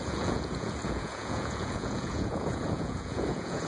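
Wind buffeting the camera microphone, a steady rumbling rush, over water splashing around the legs of someone wading through the shallows.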